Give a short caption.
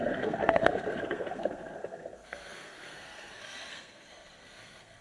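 A scuba diver breathing through a regulator underwater.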